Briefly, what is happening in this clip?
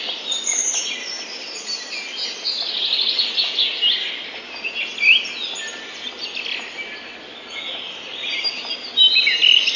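Songbirds chirping and singing, many short calls and trills overlapping, over a faint outdoor hiss.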